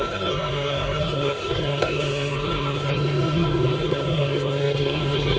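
Green Fuel 2000 W 12 V-to-120 V power inverter running under load, with a steady electrical hum and the drone of its cooling fans.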